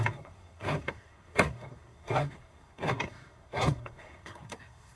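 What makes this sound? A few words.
can opener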